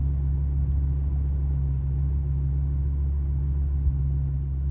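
Vehicle engine running with a steady low hum.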